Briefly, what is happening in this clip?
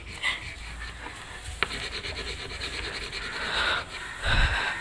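Wax crayon rubbing on paper in rapid back-and-forth colouring strokes.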